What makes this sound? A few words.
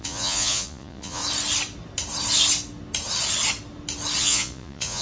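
knife sharpening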